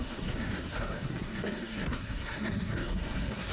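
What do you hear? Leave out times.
Mountain bike rolling down a dirt singletrack: a steady rumble of tyres and wind on the microphone.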